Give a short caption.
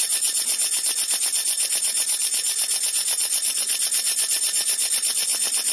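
Fiber laser marking machine cutting brass sheet.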